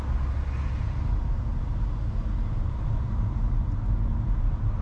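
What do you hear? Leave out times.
Car driving in city traffic: a steady low rumble of road and engine noise, with other vehicles swelling past a few times.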